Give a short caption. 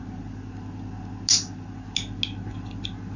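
Binder-clip bead roller fidget being worked by hand: a bead clicks against the clip's metal wire handles.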